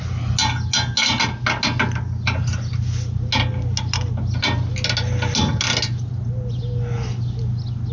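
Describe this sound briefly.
Hand ratchet wrench clicking as a bolt is turned under the front end of a 2000 Toyota 4Runner.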